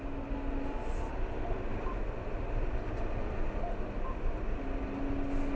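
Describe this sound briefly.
John Deere 6215R's six-cylinder diesel engine heard from inside the cab, running as a steady low drone.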